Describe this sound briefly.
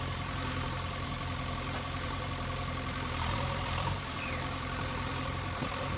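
Engine idling steadily, a low, even hum.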